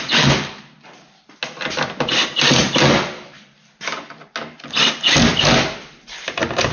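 Cordless drill driving screws in four short bursts, snugging up the screws that hold a front splitter to a car's bumper.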